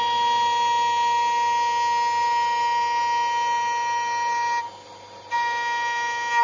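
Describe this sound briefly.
CNC router spindle running at high speed, its cutter milling a metal block, giving a steady high-pitched whine.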